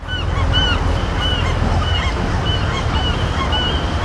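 A flock of birds calling, many short calls one after another over a steady low rumble.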